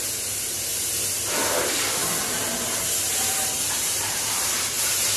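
Water spraying from a hose's pistol-grip nozzle onto a stainless-steel meat band saw: a steady hiss, briefly louder at the start and again about one and a half seconds in, over a low steady hum.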